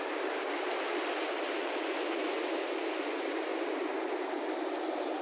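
Steady rushing of a fast-flowing mountain river, an even wash of noise with no breaks.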